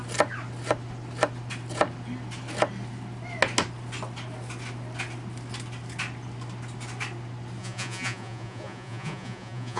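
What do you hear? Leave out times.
Knife chopping broccoli on a plastic cutting board.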